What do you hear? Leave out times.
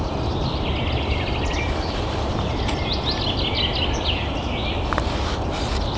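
Songbirds singing in a pine forest, repeated short trilled phrases, over a steady low background rumble.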